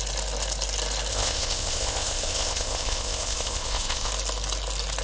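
A shrimp spring roll deep-frying in hot oil, about 200 °C, in an electric deep fryer: a steady sizzle full of fine crackling.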